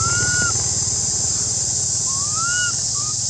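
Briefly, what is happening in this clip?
A baby long-tailed macaque giving short, rising whistle-like coos, singly or in runs of two or three, over and over, with a steady high drone of insects behind.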